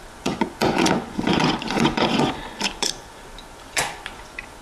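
A screwdriver working the screws of a motherboard's plastic AM4 retention clips out: an irregular run of sharp clicks and small rattles of metal on plastic, with a louder click about four seconds in and another just before the end.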